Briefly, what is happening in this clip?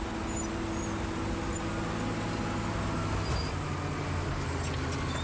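Caterpillar D7G bulldozer's diesel engine running under load, its pitch sagging and recovering as the load comes and goes.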